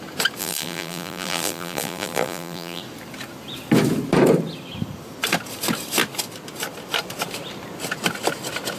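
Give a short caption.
Square steel spade chopping into turf and soil to cut a square hole in the sod.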